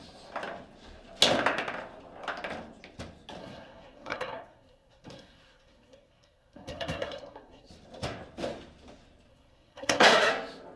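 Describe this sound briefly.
Table football in play: sharp, irregular knocks and clacks of the ball striking the plastic figures and table walls and of the rods banging against their stops.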